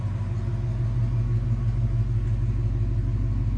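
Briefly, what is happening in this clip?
1970 Jeep Wagoneer's Buick 350 Dauntless V8 idling steadily.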